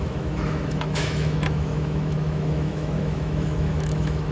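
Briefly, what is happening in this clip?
A steady low mechanical hum with a pitched drone, and a few scattered light metallic clicks and clinks from the socket and tools as the engine's crankshaft is turned over by hand.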